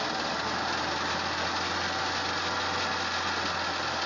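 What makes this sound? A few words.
car engine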